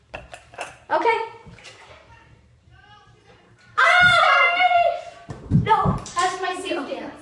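Girls' voices: a few short exclamations, then a loud, excited shout with a long high held note about four seconds in, followed by more shouting. A few low thumps sound under the shouting.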